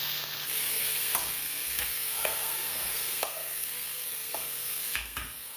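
A wooden spatula stirs and scrapes chickpeas and diced potatoes in a black frying pan over a gas flame while the food sizzles. Several scrapes and knocks of the spatula against the pan are heard, and the sound gets quieter near the end as the stirring stops.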